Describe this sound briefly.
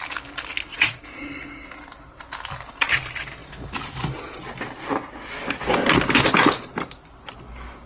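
Small metal tools and parts being handled and worked on a bench.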